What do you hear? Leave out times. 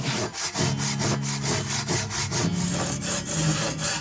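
Hand saw cutting through wood in quick, regular back-and-forth strokes.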